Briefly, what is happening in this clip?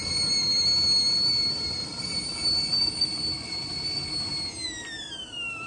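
Stainless-steel whistling kettle on a portable gas camping stove whistling at the boil: one steady high tone with overtones.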